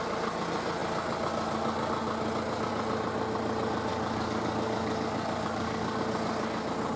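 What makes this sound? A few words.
tractor engine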